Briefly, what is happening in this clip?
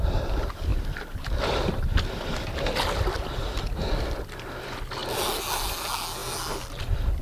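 Wind buffeting the microphone over water sloshing against a small boat, with spells of a Water Killer conventional reel whirring as it is cranked in, fighting a fish on a bottom rig.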